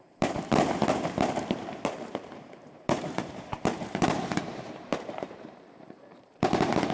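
Firecrackers going off in three rapid volleys. Each volley is a quick run of sharp bangs that fades over a couple of seconds: the first comes about half a second in, the next just before the middle, and the last near the end.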